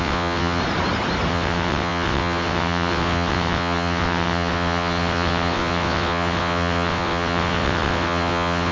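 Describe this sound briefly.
Steady, even outdoor rushing noise.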